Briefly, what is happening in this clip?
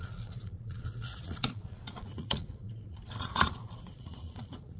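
Masking tape being pressed down and handled: faint scratching and crinkling of tape on a paper-backed sheet.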